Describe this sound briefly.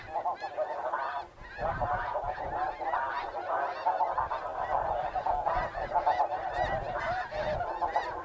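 A large flock of snow geese calling, a dense continuous chorus of overlapping honks and yelps.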